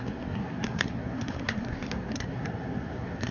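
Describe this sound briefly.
Plastic clicks, snaps and rattles of a vintage G1 Transformers Hot Rod toy being handled and transformed from car to robot mode, its parts shifting and joints snapping into place. The clicks come irregularly.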